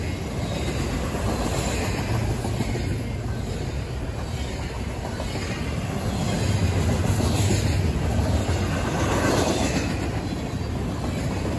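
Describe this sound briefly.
Freight train of double-stack container well cars and autorack cars rolling past close by.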